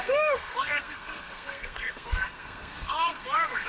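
Rafters whooping and yelling in rising-and-falling calls, in a burst near the start and again about three seconds in, over the steady rush of whitewater rapids. A short low thump comes a little past the middle.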